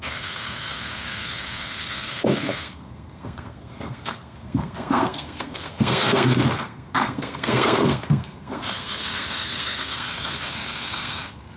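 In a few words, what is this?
spray can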